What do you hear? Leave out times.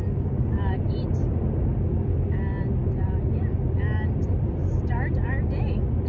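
Steady low road-and-engine rumble inside the cabin of a moving car, with voices talking over it now and then.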